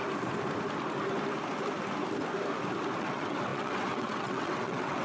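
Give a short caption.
5-inch gauge live-steam model of a Dholpur locomotive running along the track: a steady rumbling rush of wheels and motion with scattered light clicks.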